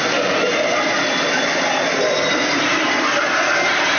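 Steady running noise of a dark-ride vehicle moving along its track, heard from on board, with muffled show voices over it.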